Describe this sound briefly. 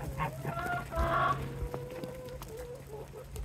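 A flock of hens clucking and calling.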